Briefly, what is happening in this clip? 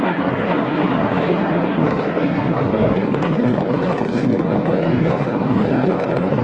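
The Avro Vulcan's four Rolls-Royce Olympus turbojet engines in flight as the delta-wing bomber banks overhead: a loud, steady jet rush with no break.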